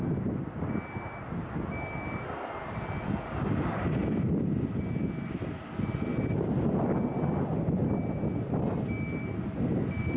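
Gusty low rumble of a jet airliner's engines on the runway mixed with wind on the microphone, while a ground vehicle's reversing alarm beeps steadily, a little faster than once a second.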